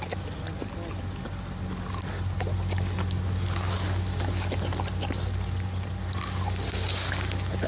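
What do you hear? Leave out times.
A dog sniffing and snuffling with its nose down in low grassy vegetation.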